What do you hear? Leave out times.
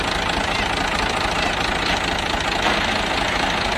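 Fiat 480 tractor's three-cylinder diesel engine running steadily, with a wheat thresher coupled to it.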